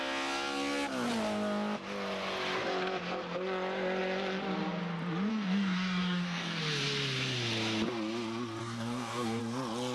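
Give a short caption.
Rally car engines at full throttle on a stage, pitch climbing under acceleration and dropping sharply at gear changes and braking.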